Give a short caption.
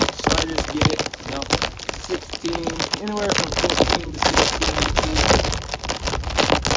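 Dense, irregular crackling and popping on the microphone from a waterproof phone case soaked by falling snow, running throughout.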